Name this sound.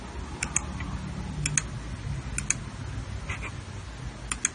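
button click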